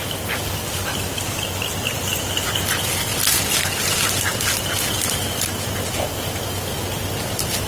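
Dry grass and brush crackling and rustling in a cluster of sharp snaps about three and a half to five and a half seconds in, over a faint steady high tone.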